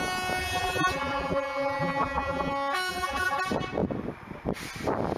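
A horn blowing a chord of several steady tones for about four seconds, the notes shifting in steps twice before it stops. Wind buffets the microphone throughout, gusting near the end.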